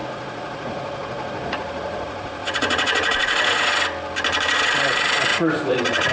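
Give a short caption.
Wood lathe running.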